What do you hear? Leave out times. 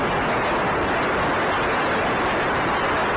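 Wind rushing over the microphone of a camera mounted on a Radian RC glider in flight: a loud, steady, even rush with no pitch to it that does not let up.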